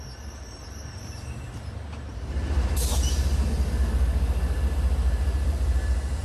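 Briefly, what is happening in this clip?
Passenger trains moving through a rail yard.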